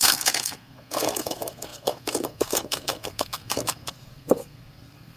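A tiny foil snack bag torn open in a loud rustle, then a run of short crinkles as its miniature plastic chips are shaken out onto a plate. A single small click follows near the end.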